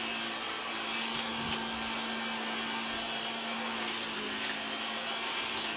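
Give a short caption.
Shark Lift-Away upright vacuum cleaner running on carpet with a steady motor hum and rush of suction.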